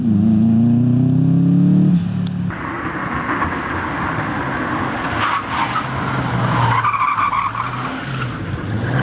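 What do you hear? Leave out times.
Rally cars driven hard on a circuit: engines revving up and falling away through gear changes.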